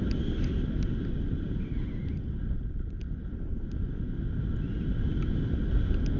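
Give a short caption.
Airflow buffeting an action camera's microphone during a tandem paraglider flight: a loud, steady, low rumbling rush with an uneven flutter.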